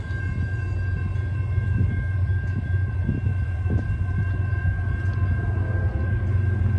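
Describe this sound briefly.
Diesel locomotives of an approaching freight train rumbling in the distance, slowly growing louder.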